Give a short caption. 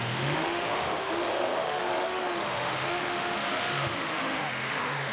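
Light unlimited modified pulling tractor's engine running hard at full power under load as it drags the weight sled down the track, its pitch wavering, sagging and climbing again as the load builds.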